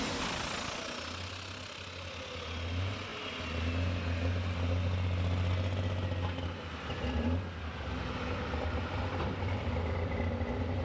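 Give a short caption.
Turbocharged diesel pulling tractor under full throttle on a pull: the engine note climbs with a high whine rising over it and holding at the top.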